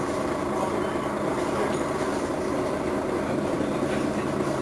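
Mercedes-Benz Citaro facelift city bus's diesel engine idling steadily with the bus standing still.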